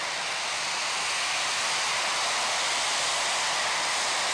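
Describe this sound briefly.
BAC Lightning F.6's two Rolls-Royce Avon turbojets running on the ground during a static engine run.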